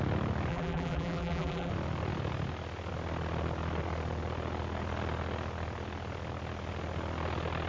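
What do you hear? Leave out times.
V-1 flying bomb's Argus pulsejet buzzing in flight.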